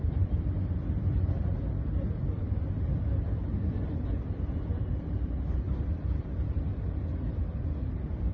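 Steady running noise of a subway train heard from inside the car, heaviest in the low end, fading out near the end.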